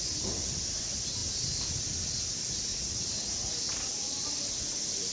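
Steady, high-pitched drone of a summer cicada chorus.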